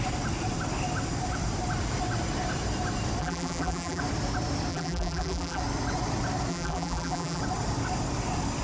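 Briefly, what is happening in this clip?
Outdoor animal sounds: a single-pitched note repeated rapidly and evenly throughout, over a steady high hiss.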